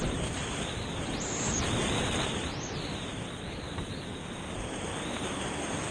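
Steady roar of whitewater rapids heard from a kayak in the middle of a steep, boulder-strewn creek rapid, with water rushing and churning close around the boat.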